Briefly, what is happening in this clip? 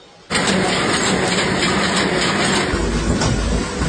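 Factory machinery running.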